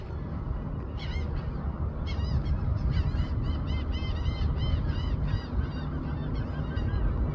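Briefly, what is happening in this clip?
Osprey calling in long runs of rapid, high, whistled chirps, with short pauses between runs, over a steady low rumble.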